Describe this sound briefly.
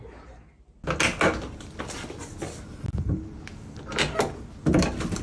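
Front door being unlocked and opened: sharp clicks of the thumb-turn lock.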